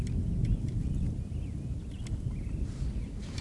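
Low, uneven rumble of wind buffeting the camera microphone, with a few faint high chirps.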